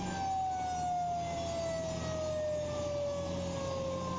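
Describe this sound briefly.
Fire engine's siren heard from inside the cab: one long tone falling slowly in pitch, over the steady running of the truck's engine.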